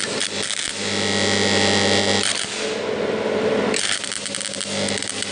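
Transformer stick welder at full output burning an electrode: the arc crackles and hisses over the machine's deep mains hum for about two and a half seconds, then goes out. About four seconds in it strikes again with an irregular, sputtering crackle. The machine lacks the power for the rod, so the arc is unsteady and keeps dying.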